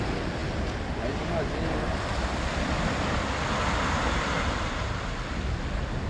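Sea surf washing against a rocky shore, a steady rush that swells a little about halfway through, with wind rumbling on the microphone.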